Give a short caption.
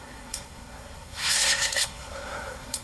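Spinning reel on an ice-fishing rod being cranked to bring in a hooked fish.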